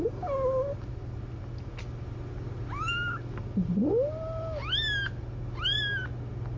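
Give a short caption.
Newborn kitten mewing.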